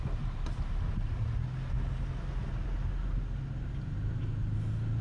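Toyota Tacoma pickup's engine running at low speed, a steady low hum heard inside the cab.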